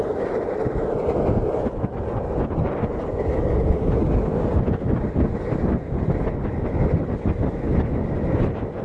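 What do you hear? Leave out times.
Skateboard wheels rolling on rough, cracked asphalt: a steady, loud rumble.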